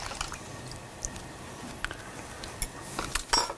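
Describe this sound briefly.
A spoon clinking lightly in a bowl as a soy and rice-vinegar dipping sauce is stirred.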